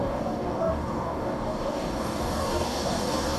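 A 485-series electric train standing at a platform, its onboard equipment running with a steady hum and hiss under the chatter of onlookers. About halfway through, a faint high whine joins in.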